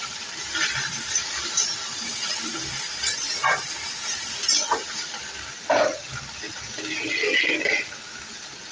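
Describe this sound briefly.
Chopped vegetables frying in oil in a metal kadai with a steady sizzle, while a metal spatula stirs and turns them, scraping and clinking against the pan at irregular moments.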